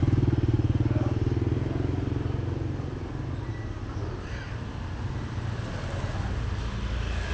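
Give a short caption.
A motor scooter passes close by at low speed, its small engine running with a fast, even firing beat.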